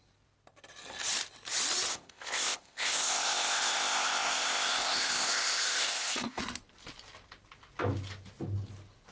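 Electric drill boring a hole through a brick cellar wall at a mortar joint. It runs in a few short bursts, then drills continuously for about three seconds and stops suddenly, followed by a few knocks and rattling.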